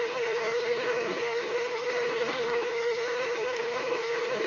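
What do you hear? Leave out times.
Steady, unchanging machine drone: an even hiss with one constant mid-pitched hum.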